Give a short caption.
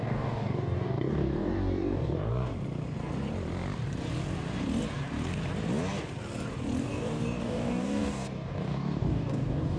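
Off-road motorcycle engine ridden hard, its revs rising and falling over and over as the throttle is opened and closed.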